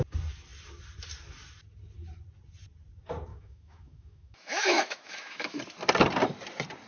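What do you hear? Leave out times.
Scattered small handling noises: rubbing, rustling and knocks.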